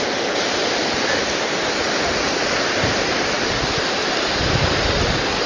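Black Sea surf after a storm washing onto a sandy beach, a steady wash of waves. From a little past the middle, gusts of wind rumble on the microphone.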